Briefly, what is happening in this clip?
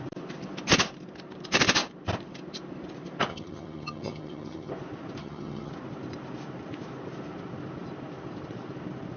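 Metal brake parts and hand tools being handled as a front brake caliper and disc are taken off: scattered clicks, clinks and knocks over a steady background hum.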